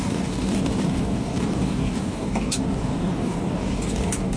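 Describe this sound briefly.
Steady engine and road drone inside a moving vehicle driving through a severe thunderstorm, with heavy low wind rumble and scattered sharp ticks of rain and debris striking the car.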